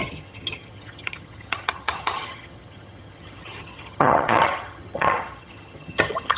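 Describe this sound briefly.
Soup being ladled out of an Instant Pot's stainless steel inner pot into bowls: liquid splashing and dripping, with scattered knocks of a plastic ladle against the pot.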